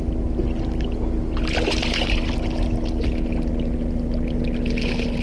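A hooked striped bass splashing at the water's surface beside the boat, in two short spells about one and a half seconds in and again near the end, over a steady low hum.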